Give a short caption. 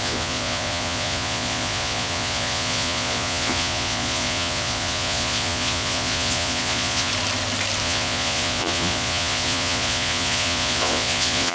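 Pork, onion and noodles sizzling in a frying pan while being stir-fried with chopsticks.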